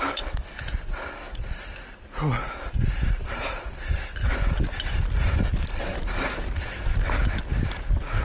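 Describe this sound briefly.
Mountain bike riding fast over a bumpy dirt trail: the bike rattles and knocks continually, with low wind rumble on the bike-mounted camera's microphone.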